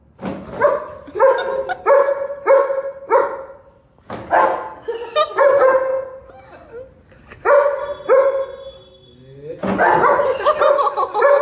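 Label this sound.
dog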